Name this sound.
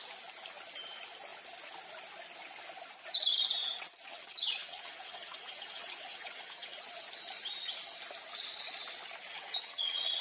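birds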